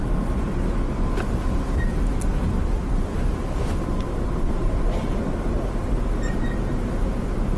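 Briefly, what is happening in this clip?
Room tone of a quiet hall.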